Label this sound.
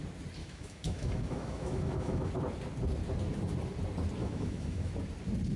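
thunder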